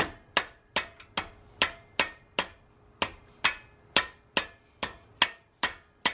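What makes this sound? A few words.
hammer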